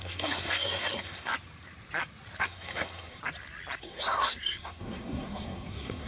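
Waterfowl calling: a string of short calls and high peeps from a Canada goose and mallard ducklings. About four and a half seconds in, these give way to fainter chirps over a steady low hum.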